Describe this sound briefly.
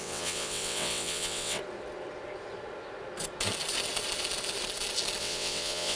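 Electric arc welding on steel.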